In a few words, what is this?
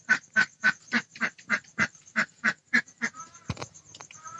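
vegetable cutting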